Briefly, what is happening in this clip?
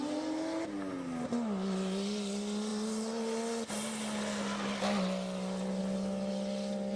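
Off-road rally jeep's engine revving hard under full acceleration.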